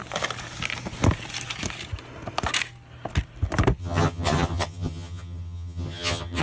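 Paper cut-outs being shaken out of a box into a bowl: rustling and clattering with a number of sharp clicks and knocks.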